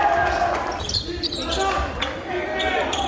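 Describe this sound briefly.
Basketball being dribbled on a hardwood gym floor during live play. Repeated bounces ring in the large hall, mixed with voices from the players and people courtside calling out.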